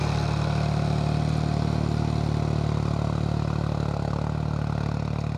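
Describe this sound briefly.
Ford farm tractor's diesel engine running steadily under load as it pulls an implement across the field, a low even drone with a fast pulsing beat.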